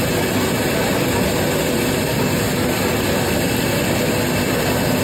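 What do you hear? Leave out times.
Steady hiss and low rumble, unbroken throughout, from kachoris deep-frying in a large kadai of oil over a fire.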